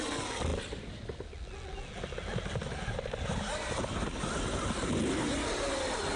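Sur-Ron electric dirt bike being ridden over dirt and jumped, its motor whine rising and falling in pitch.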